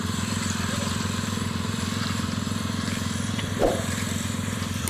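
A small engine running steadily with a fast, even pulse, and one short sharp knock about four seconds in.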